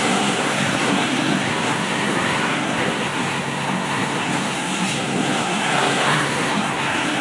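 Steady heavy rain falling on a paved town street and pavement, a dense even hiss. A car drives through the wet road late on, its tyres adding a swelling wash.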